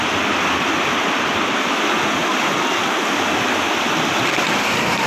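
Shallow, rocky river running fast through rapids: a steady, even rush of water.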